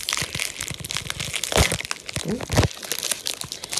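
Bubble wrap and packing paper crinkling and crackling as wrapped items are handled in a cardboard box, with a sharp crack a little under two seconds in.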